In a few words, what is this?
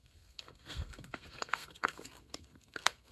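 plastic packaging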